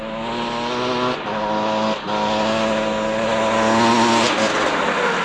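Motorcycle engine pulling under throttle: a steady engine note broken twice in the first couple of seconds by gear changes, climbing to its loudest about four seconds in, then easing off.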